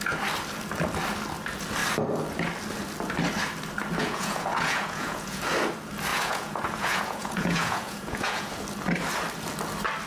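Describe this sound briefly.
Bare hands squeezing and mixing a wet minced-meat filling with chopped onion and coriander in a plastic bowl.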